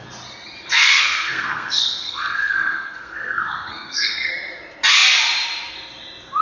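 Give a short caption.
African grey parrot calling: a run of short sliding whistles, some rising and some falling, broken by about four loud harsh squawks.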